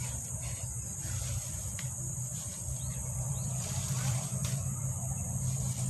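Steady high-pitched chorus of insects from the surrounding vegetation, with a low steady hum underneath.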